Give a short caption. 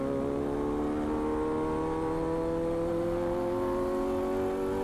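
Kawasaki Z900's inline-four engine pulling hard through one gear, its pitch rising steadily as the bike gathers speed.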